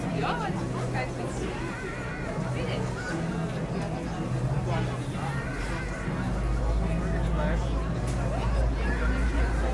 graz iv. - markt am lendplatz
markt am lendplatz